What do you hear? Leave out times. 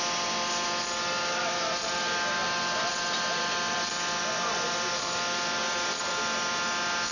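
Electro-resistance heating forging machine running with a loud, steady hum made of several held tones.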